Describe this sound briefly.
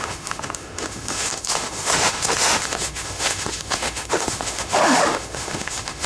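Trading cards in plastic sleeves being handled close to the microphone: irregular clicks and rustling.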